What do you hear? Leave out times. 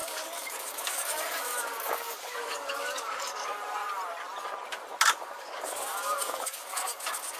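A hand trowel scraping and rubbing through damp sand-cement screed mix on a concrete floor, in irregular strokes with occasional small knocks.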